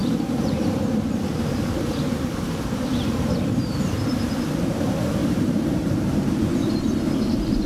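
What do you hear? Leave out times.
Honeybees buzzing in a steady, dense hum at a busy hive entrance, many bees flying out on their spring cleansing flight. Faint short high chirps sound now and then above the buzz.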